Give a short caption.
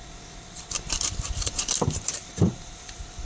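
A bony fish being cut into steaks on a boti, a curved floor-mounted cutting blade: two bouts of crunching clicks as the blade goes through skin and bone, each ending in a dull thump.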